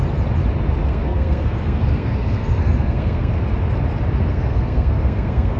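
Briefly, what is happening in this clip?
Steady outdoor riverside ambience: a constant rushing noise with a deep rumble, typical of a wide river flowing below a dam.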